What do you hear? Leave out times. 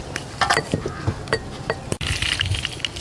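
Hand-held plastic lime squeezer pressing halved limes over a bowl.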